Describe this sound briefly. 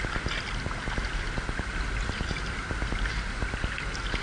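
Water washing and lapping along a kayak's hull as it is paddled.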